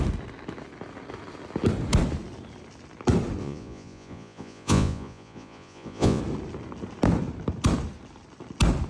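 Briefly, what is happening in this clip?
Fireworks and firecrackers going off.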